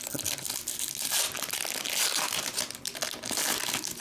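Foil wrapper of an Upper Deck hockey card pack being torn open and crinkled by hand: a run of irregular crackles, loudest a little over a second and about two seconds in.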